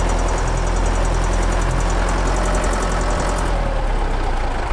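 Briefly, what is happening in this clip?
Deutz Intrac 2003 tractor's diesel engine running steadily as the tractor drives slowly in reverse.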